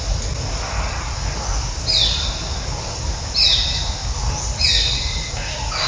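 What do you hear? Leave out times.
A bird calling.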